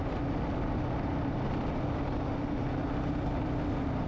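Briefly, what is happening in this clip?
Motorcycle running at a steady cruise on the road, with its engine hum and heavy wind rumble holding level throughout.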